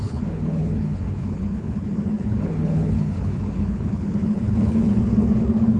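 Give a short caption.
City street traffic.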